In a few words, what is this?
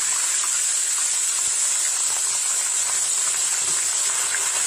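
frying fish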